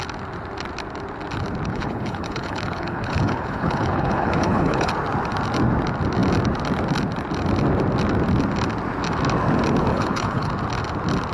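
Steady rushing wind and road noise while on the move, with small rattles, growing louder about three or three and a half seconds in.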